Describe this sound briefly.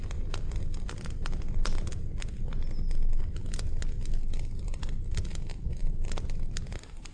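Small campfire kindling crackling and snapping, with crunching and tearing of twigs and bark being handled.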